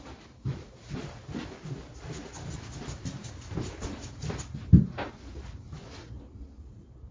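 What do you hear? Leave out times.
Pool balls in play.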